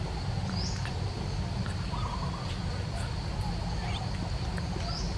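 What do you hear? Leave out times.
Outdoor ambience: a steady high insect drone.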